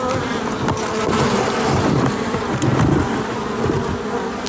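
Honeybees buzzing around an opened hive during a frame inspection: a steady hum, with a few faint clicks.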